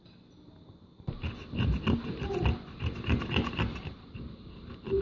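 Wooden digging tool scraping and chipping at a plaster crystal-kit digging block: a quick run of short scratching strokes, starting about a second in and easing off after a few seconds.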